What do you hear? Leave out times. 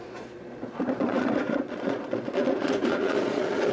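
The metal case of a Tektronix 465B oscilloscope being slid off its chassis.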